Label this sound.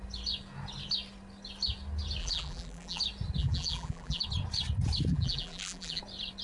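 frying oil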